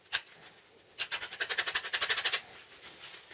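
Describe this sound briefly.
Steel parts being handled and fitted by hand: scattered clicks and knocks of bolts, nuts and small rollers against steel plates, with several stretches of rustling and scraping.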